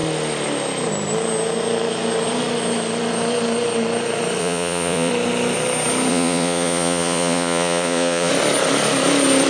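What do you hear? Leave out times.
Chevrolet diesel pickup pulling a sled at full throttle, engine running hard under a steady high turbo whistle.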